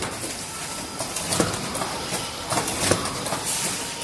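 Automatic cartoning machine running, its mechanism making a steady clatter with sharp clicks and knocks scattered through it as it carries and folds cartons.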